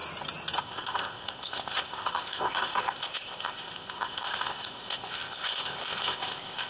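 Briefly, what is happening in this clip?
Metal clicking and clinking of a lever-operated tree jack being worked to roll a big log, a quick irregular run of sharp clicks from its mechanism.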